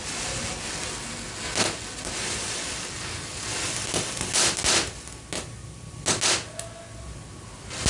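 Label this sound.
firecracker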